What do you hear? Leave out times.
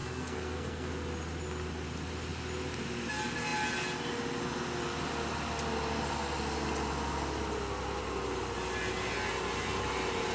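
Heavily loaded truck's diesel engine running under load as it crawls round a tight hairpin bend, its pitch rising and falling.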